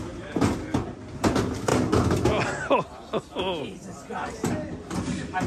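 Voices talking in a large room, broken by several sharp knocks and thuds from hard-shell plastic bike boxes being pushed onto an airport oversized-baggage belt.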